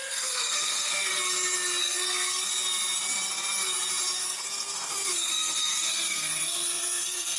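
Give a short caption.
Rotary tool (Craftsman, Dremel-type) with an abrasive cutoff wheel cutting through rusty sheet steel. It makes a high motor whine that sags in pitch as the wheel bites into the metal and climbs back as it frees, with a couple of short breaks.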